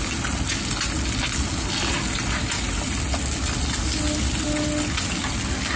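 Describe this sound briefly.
Eggs frying in hot oil in a nonstick pan, sizzling steadily, with scattered clicks and scrapes of a spatula against the pan as the eggs are lifted.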